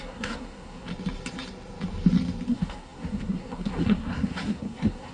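A sheet of paper handled and creased by hand: scattered soft rustles and crinkles as a paper airplane's wing is folded over and pressed flat.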